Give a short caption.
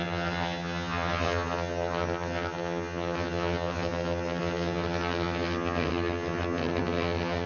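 A Boeing 747 freighter's four jet engines on approach, loud as it passes close by.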